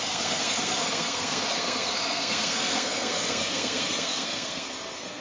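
Ground fountain firework (anar) spraying sparks with a loud, steady hissing rush that begins to die down near the end as it burns out.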